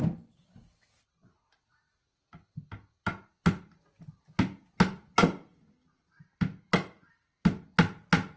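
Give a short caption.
Hammer driving nails into wooden boards.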